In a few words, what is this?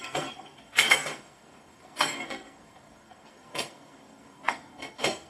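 oxygen regulator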